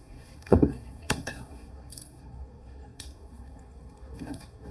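A heavy black earthenware ttukbaegi pot set down on a wooden table with a thud just under a second in. About half a second later comes a sharp clack, followed by a few lighter clinks of the wooden spoon against the pot.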